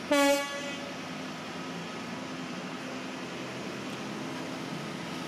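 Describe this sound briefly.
Freight train passing.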